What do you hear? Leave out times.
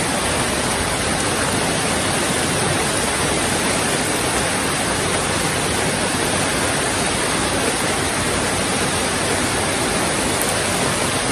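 Heavy rain falling steadily, an even hiss that never breaks or changes.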